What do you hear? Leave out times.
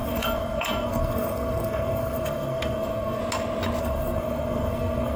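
A metal hand tool working at a car wheel gives a handful of sharp, scattered metallic clinks. Under them runs a steady hum made of a few fixed tones.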